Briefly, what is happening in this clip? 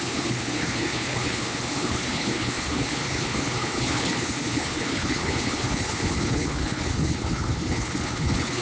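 Large multirotor drone's motors and propellers humming steadily in hover, with a couple of held tones, while gusts of strong wind buffet the microphone. The hum stays even, which the pilot takes as a sign of stable flight.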